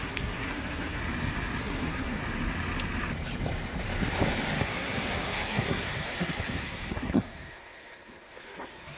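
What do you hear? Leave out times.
Wind rumbling and buffeting on the microphone, a steady low roar.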